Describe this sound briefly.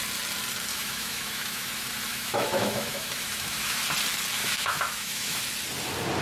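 Ground chuck sizzling as it goes into hot oil and sweated onions in a nonstick skillet.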